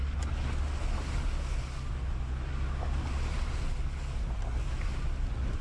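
Cab noise of a Land Rover Discovery 2 TD5 driving slowly over a wet, rutted mud track: the five-cylinder turbodiesel drones steadily under a rushing noise of tyres on wet ground, with a few light knocks from the cab.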